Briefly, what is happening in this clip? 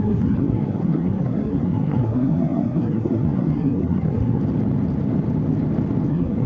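Cabin noise of an Airbus A330 during its takeoff roll and lift-off: the engines at takeoff power make a steady, loud, low rumble, with a few faint clicks along the way.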